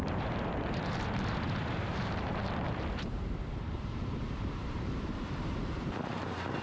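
Wind buffeting the microphone, mixed with road and engine noise from a motorcycle riding along a highway. About six seconds in, the deep rumble drops away, leaving a lighter steady background noise.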